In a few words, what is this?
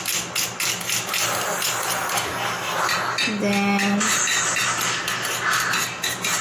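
garlic press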